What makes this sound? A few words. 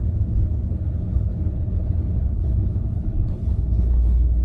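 car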